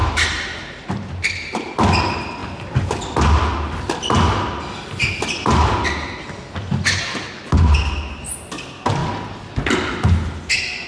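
Squash rally: sharp cracks of the ball off rackets and the court walls, more than one a second, each with a short hall echo. Between the hits come short high squeaks of court shoes on the wooden floor and dull thuds of footfalls.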